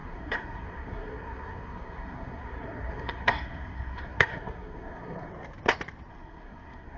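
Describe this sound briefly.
Skateboard at a concrete skatepark: about a dozen sharp clacks and slaps of the board on concrete and metal, scattered through.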